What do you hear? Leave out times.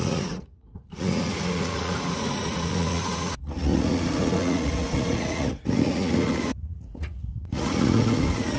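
Red cordless drill boring a twist bit into a painted metal panel.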